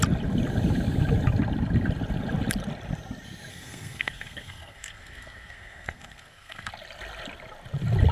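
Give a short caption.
Scuba diver breathing underwater through a regulator.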